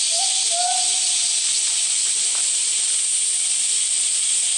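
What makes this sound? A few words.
cicadas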